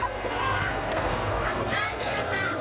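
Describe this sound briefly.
Restaurant hubbub: high children's voices and chatter over background babble, with a steady low hum underneath.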